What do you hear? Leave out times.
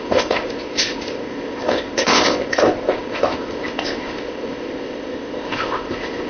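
Packaging being handled on a table.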